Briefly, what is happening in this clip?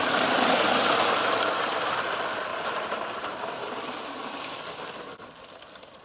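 Hard plastic wheels of a small children's trike rolling and skidding sideways on wet asphalt under an adult rider: a loud, continuous rolling and scraping noise.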